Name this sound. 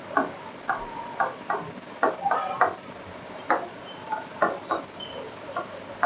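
pen tapping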